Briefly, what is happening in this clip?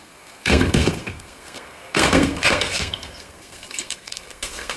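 Demolition work.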